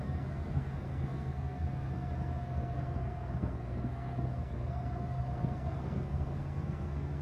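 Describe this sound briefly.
Suzuki Grand Vitara SUV driving on a gravel road: the engine runs at a steady pace and the tyres rumble on the gravel, picked up by a camera on the roof.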